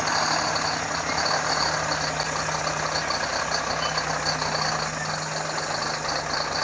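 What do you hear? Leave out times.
Heavy diesel engine of a loaded log truck working hard under load.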